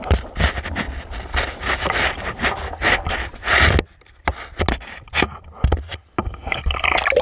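Sea water splashing and sloshing around a GoPro camera held at the surface while swimming, in a loud, irregular run of splashes with a short lull about four seconds in.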